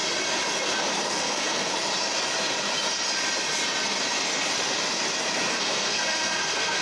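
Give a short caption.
Union Pacific manifest freight train's cars rolling past close by: a steady, loud noise of steel wheels on rail, with faint steady high tones over it.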